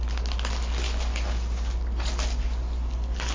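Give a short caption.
Plastic bubble-wrap pouch crinkling and rustling in the hands, with irregular faint crackles.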